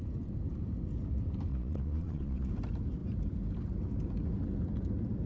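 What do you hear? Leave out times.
Cabin noise of an Airbus A321-200 on its landing rollout.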